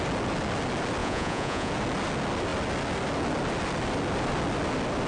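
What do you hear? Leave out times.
Steady rushing noise from an FPV model plane in powered flight: wind and the electric motor's propeller.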